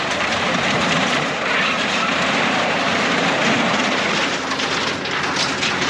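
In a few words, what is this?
material handler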